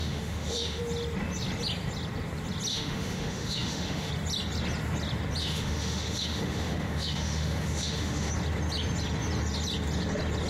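MAN diesel railcar approaching slowly: a low, steady engine hum growing gradually louder. Many birds chirp over it.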